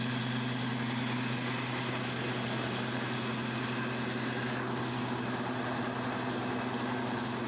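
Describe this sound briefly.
24-inch atta chakki (flour mill) driven by a 10 hp electric motor, running while grain is fed in and ground. It is a steady, deep hum under an even grinding noise.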